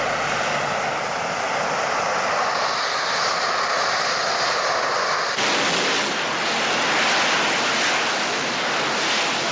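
Harrier jump jet's Rolls-Royce Pegasus turbofan running at high power in a hover: a steady, loud rushing jet blast from its four swivelling nozzles. The sound shifts abruptly about five and a half seconds in.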